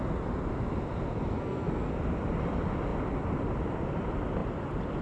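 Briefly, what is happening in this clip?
Sea surf washing steadily.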